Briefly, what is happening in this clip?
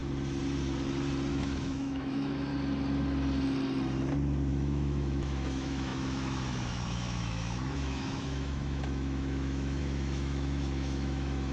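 Kubota B2601 compact tractor's three-cylinder diesel running steadily at working revs while the front loader digs at a stump.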